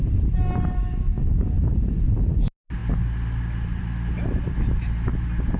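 A short single train horn toot, about half a second long, about a second in over wind rumble; then, after a cut, a Voyager diesel unit standing at the platform with its engines idling, a steady low hum with a steady high whine.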